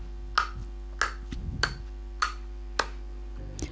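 Regular ticking: a sharp, short click about every 0.6 seconds, over a faint steady hum.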